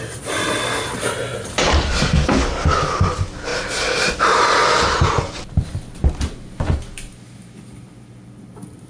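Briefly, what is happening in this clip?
Heavy, wheezing breathing of someone out of breath.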